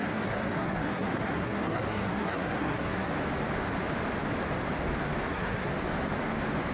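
Steady, even rumble and hiss of railway station background noise under a large train shed, with no distinct events and no rise or fall.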